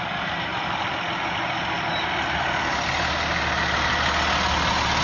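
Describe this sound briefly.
A 2008 fire engine's diesel engine running as the truck approaches at low speed and passes close by, growing steadily louder.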